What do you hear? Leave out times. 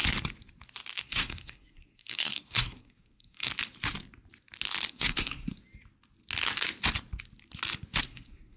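Glossy-coated soft clay figures being squeezed and torn apart by hand: the hardened outer skin cracks and crinkles as the soft clay inside splits. It comes as a string of separate crackling bursts with short silent gaps between them.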